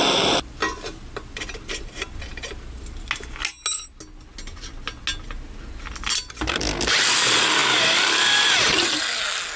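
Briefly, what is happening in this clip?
Clicks and knocks of brass sheet being worked in a small hand-operated sheet-metal brake.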